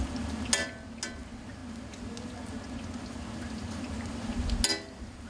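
Jalebi deep-frying in a wide pan of hot oil with a steady sizzle. A metal utensil clinks against the pan three times: about half a second in, again just after, and louder about four and a half seconds in.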